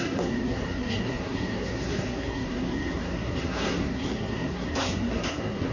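A steady hum of kitchen machinery under a few short knocks and taps as raw octopus is handled on a work board, with one knock about half a second in and another late on.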